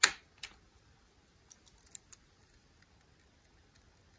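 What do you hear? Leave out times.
Scattered sharp clicks and light metallic clinks of lock-picking tools being handled and swapped around a lock in a vise.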